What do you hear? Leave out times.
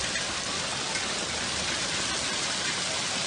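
Heavy rain mixed with hail pelting down on pavement: a steady, dense hiss.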